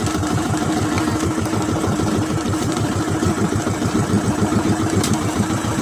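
Fishing boat's engine running steadily with a rapid, even chug.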